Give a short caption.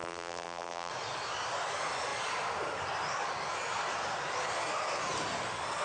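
Several 1:10 electric off-road RC buggies racing, their motors whining up and down in pitch as they speed up and slow down, over a steady hiss of tyres on the carpet.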